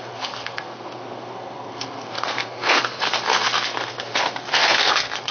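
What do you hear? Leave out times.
Snack bag crinkling as it is handled, in bursts of crackles.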